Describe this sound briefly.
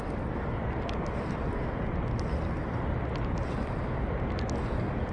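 A steady low rumbling outdoor noise with a few faint scattered ticks.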